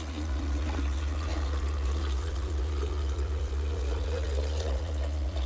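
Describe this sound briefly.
Liquid poured from two glass pitchers into a glass container: a faint, steady splashing stream, over a steady low electrical hum.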